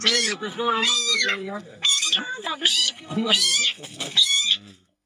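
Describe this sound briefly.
A leopard cub mewing.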